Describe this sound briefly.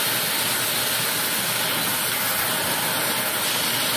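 Multipro LCM 2500 laser cutting machine cutting sheet steel: a steady hiss of the cutting jet at the head, running without a break.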